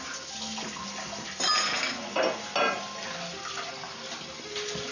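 Running water at a kitchen sink, a steady hiss, with three sharp ringing clinks of dishes, the first and loudest about one and a half seconds in.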